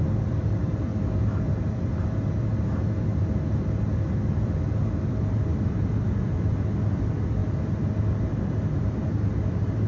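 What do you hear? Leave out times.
Steady cabin noise inside an Embraer E170 airliner in flight: the low rush of airflow and hum of its twin GE CF34 turbofan engines, unchanging throughout.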